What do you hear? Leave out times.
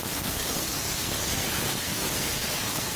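Sliced pork shoulder sizzling steadily on a hot cast-iron cauldron-lid griddle as it is stir-fried with onion and green onion.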